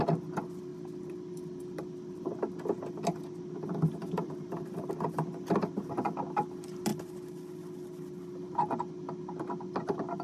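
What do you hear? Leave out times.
Scattered clicks, taps and light knocks of hand work on a shower valve and its copper pipes inside a wall opening, over a steady low hum.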